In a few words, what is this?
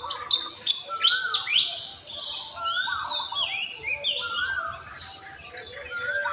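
birds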